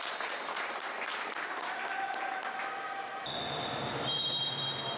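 A shout from spectators, then a run of handclaps for about three seconds, echoing in an indoor pool hall. About three seconds in, a referee's whistle sounds, a steady high blast held for more than a second.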